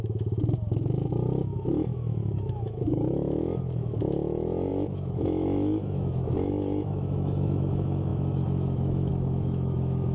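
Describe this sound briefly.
Kawasaki KLT 110 three-wheeler's small four-stroke single running under way, its pitch climbing and dropping repeatedly as it is revved up through the gears and eased off between shifts.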